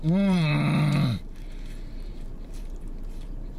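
A crunching bite into a toasted sub roll, then a loud drawn-out "mmm" of enjoyment through a full mouth, rising then falling in pitch for about a second, followed by quiet chewing.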